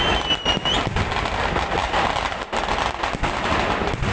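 Fireworks display: a dense, continuous barrage of firecracker bangs and crackling from bursting aerial shells. A high, steady whistle sounds over it during the first second.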